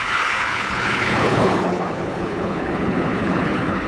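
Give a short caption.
A diesel railcar approaching along the track.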